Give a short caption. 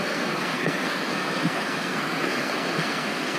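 Creek water running steadily over rocks.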